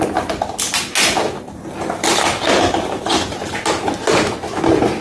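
Cardboard retail box of a Bluetooth neckband being opened by hand: an irregular run of taps, scrapes and crinkles as the packaging is pried apart.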